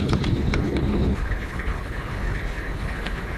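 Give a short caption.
Automatic fire from Humvee turret-mounted machine guns during live-fire training.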